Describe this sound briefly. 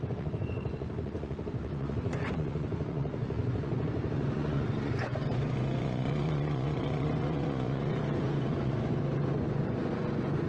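Small single-cylinder engine of a Yamaha underbone motorcycle running under the rider, its pitch rising and falling with the throttle in slow stop-and-go traffic, over a steady rush of wind and road noise.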